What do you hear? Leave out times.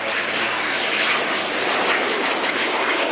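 Aircraft engine noise from a plane flying past, loud and steady.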